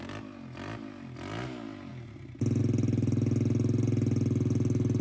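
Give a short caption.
Small dirt bike engine running with its exhaust piped straight back into the carburetor intake.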